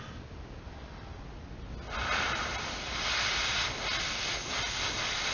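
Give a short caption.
Airbrush spraying paint through a comb stencil.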